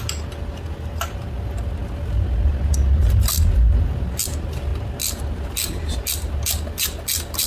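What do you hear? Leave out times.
Hand ratchet clicking as a spark plug is turned with a long extension.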